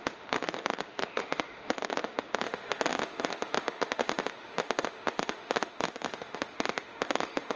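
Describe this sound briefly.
Fireworks finale barrage.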